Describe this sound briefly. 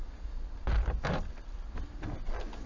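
Several knocks and clunks of hard plastic trim.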